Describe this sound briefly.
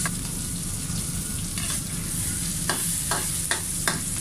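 Onion, ginger and green tomato sautéing in hot oil in a wok, with a steady sizzle. A spatula scrapes and knocks against the pan many times in an uneven stirring rhythm.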